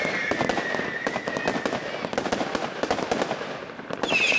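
Bonfireworks Earcatcher firework firing: a rapid, irregular string of sharp pops and crackles. High whistling fades out early and comes back loudly near the end.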